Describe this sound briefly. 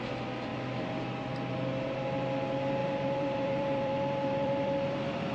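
Massey Ferguson 4355 tractor's diesel engine, heard from inside the cab, pulling hard up a steep hill.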